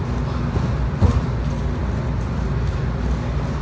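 Steady low hum with a single dull thump a little over a second in, as the body and Swiss ball shift during a knee tuck.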